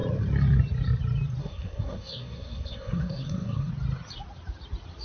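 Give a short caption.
Lions growling in a low rumble while play-fighting.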